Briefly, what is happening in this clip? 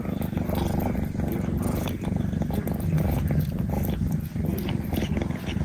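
Kitten purring steadily in a low rumble while chewing a slice of corned beef, with small wet chewing clicks over the purr.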